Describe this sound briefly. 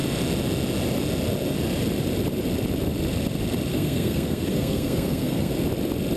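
Wind buffeting a moving camera's microphone at descending speed.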